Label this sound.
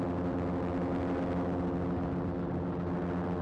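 helicopter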